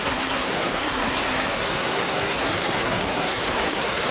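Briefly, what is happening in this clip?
Loud, steady rush of wind past the open window of a moving car, buffeting the microphone, with the car's running noise underneath.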